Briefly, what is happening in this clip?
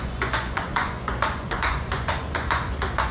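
Table tennis forehand rally.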